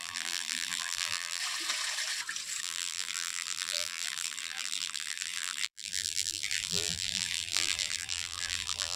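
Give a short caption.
Water running and splashing steadily, like a tap left running.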